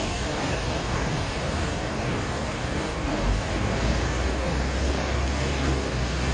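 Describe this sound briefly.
Hong Kong double-decker electric tram running along its tracks: a steady rumble of wheels and motor.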